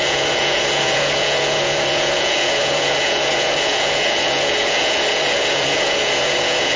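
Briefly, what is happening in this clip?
Multiplex Funcub seaplane's electric motor and propeller running with a steady whine, heard close up from on board as the plane moves across the water.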